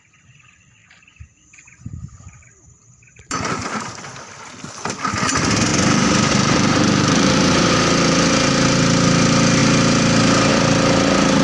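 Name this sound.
boat engine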